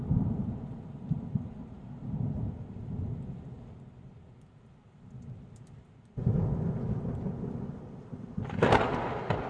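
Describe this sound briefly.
Thunder rumbling in rolling waves.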